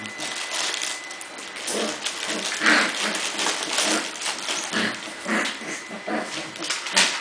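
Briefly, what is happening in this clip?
Cardigan Welsh Corgi puppies playing rough, giving short growls and yips, with scuffling and scratchy clicks of paws on the tiled floor.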